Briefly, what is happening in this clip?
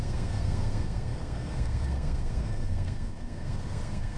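Cabin noise of a Scania K310 coach on the move: a steady low diesel engine and road rumble, swelling a couple of times, with a thin steady whine above it.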